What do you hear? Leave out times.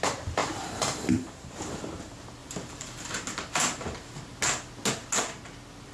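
Scattered clicks and knocks of small containers and tools being handled on a workbench during a search for lubricant, among them a plastic tub of Helimax XP helicoid grease being set down.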